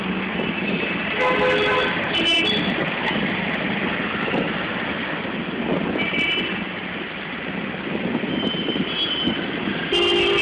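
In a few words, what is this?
traffic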